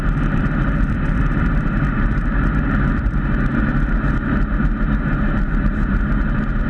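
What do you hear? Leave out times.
Ford Mustang cruising at highway speed, heard from inside the cabin: a steady engine and exhaust drone with tyre and road noise, holding an even pitch with no revving.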